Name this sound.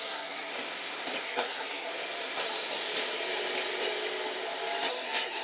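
tram wheels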